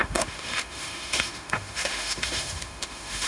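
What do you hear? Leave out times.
Magazine pages being turned and handled.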